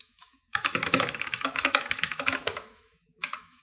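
Typing on a computer keyboard: a quick run of keystrokes starting about a second in and lasting about two seconds, then a few more keys near the end.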